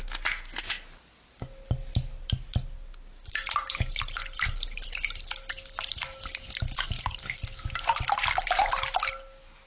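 An egg drops into a glass bowl of raw eggs with a wet splash, then the eggs are beaten with a silicone whisk: quick irregular taps of the whisk against the glass with the slosh of the liquid egg, getting denser from about three and a half seconds in and stopping shortly before the end.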